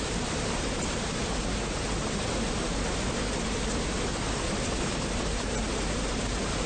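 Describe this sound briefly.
Steady, even rushing noise like pink noise, unchanging throughout.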